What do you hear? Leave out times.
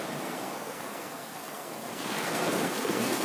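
Small waves breaking and washing up on a sandy bay beach.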